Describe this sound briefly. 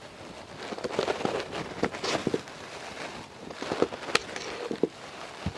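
Knife chopping elephant foot yam into chunks on a wooden cutting board: irregular knocks and clicks as the blade cuts through the firm flesh and strikes the board.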